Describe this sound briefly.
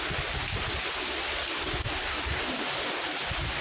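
Steady rain falling: an even hiss with scattered single drops ticking sharply now and then.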